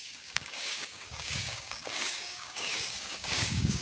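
Footsteps through tall pasture grass, the grass swishing and rustling against the legs in uneven swells, with one sharp click about half a second in.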